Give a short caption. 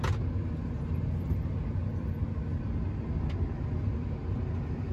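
Loader tractor's engine running steadily, heard from inside the cab while it drives through snow.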